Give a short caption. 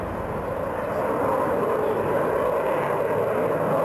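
Jet engine noise from an RAF Eurofighter Typhoon flying a display pass.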